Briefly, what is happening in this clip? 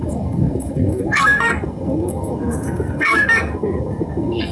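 Herring gull calling.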